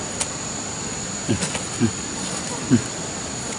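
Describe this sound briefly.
Steady high-pitched drone of forest insects, with a few light clicks and several short low sounds that slide down in pitch.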